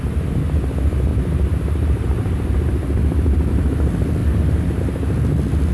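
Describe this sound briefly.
Low, steady rumble of a Hawker 800XP business jet's twin turbofan engines in flight.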